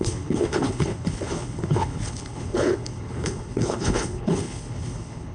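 Hands handling a cardboard USPS Priority Mail box, pressing down and closing its flaps: a run of irregular cardboard taps and scrapes, the sharpest about four and a half seconds in, then it settles.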